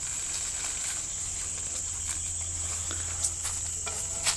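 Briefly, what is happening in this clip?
Steady high-pitched insect drone, with a few faint taps and rustles of footsteps on the ground late on.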